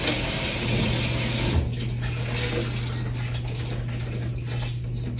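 Water running from a tap as a microfiber cloth is wetted under it, shut off about two seconds in; a steady low hum continues underneath.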